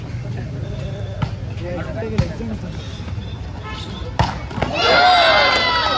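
A volleyball struck hard twice, about two seconds apart, with a lighter hit before them. Near the end a crowd breaks into loud cheering and shouting.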